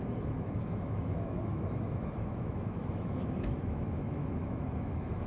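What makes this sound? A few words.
background noise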